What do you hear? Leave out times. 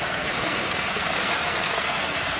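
Water swirling down a large whirlpool vortex: a steady rush of flowing water.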